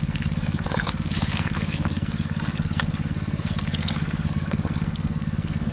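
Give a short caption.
Water trickling and pouring, with scattered small splashes and knocks, over a steady low hum.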